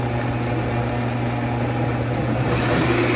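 Countertop blender running steadily, its motor whirring as it purées oat milk, rolled oats and eggs into pancake batter. The whir turns brighter a little after two and a half seconds in.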